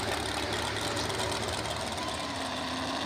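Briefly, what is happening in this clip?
Square-body pickup's pulling engine.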